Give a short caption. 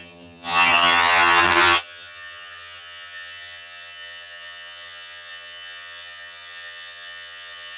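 Corded electric drill spinning a bottle-shaped grinding stone to grind out the bearing seat in an alloy bicycle hub.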